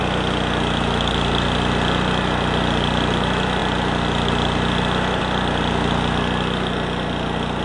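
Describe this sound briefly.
Carbureted gasoline engine of a Lincoln Electric Ranger GXT engine-driven welder running just after starting.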